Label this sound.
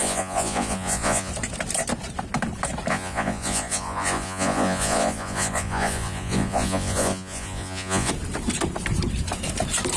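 chicken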